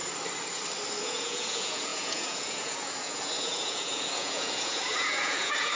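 Insects droning steadily in one constant high, thin tone over outdoor ambience, with a short louder sound about five and a half seconds in.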